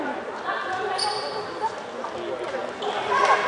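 Floorball game sounds echoing in an indoor sports hall: players' shouts and calls over the court. A brief high squeak comes about a second in, and a light knock of stick or ball comes about one and a half seconds in.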